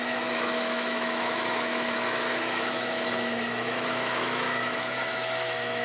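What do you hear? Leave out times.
Eureka Airspeed Exact Pet bagless upright vacuum running in tools mode, drawing air through its hose and crevice tool over carpet: a loud, steady motor whine at an even pitch.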